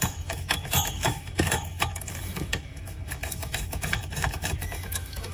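Irregular light clicks and taps of a screwdriver knocking against the plastic blades and frame of a CPU cooler fan, the sharpest about half a second in, over a steady low hum.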